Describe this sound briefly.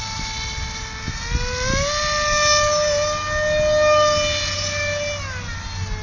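Radio-controlled model Alpha Jet's motor whining in flight.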